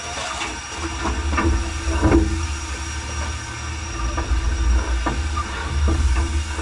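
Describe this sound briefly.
Cab sounds of the Peckett & Sons steam locomotive Ashington No.5 working a train.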